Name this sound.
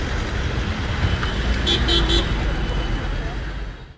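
car horn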